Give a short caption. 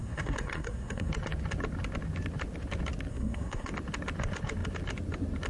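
A vehicle's engine idling with a steady low hum.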